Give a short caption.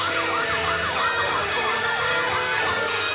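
Several fire engine sirens sounding at once, overlapping.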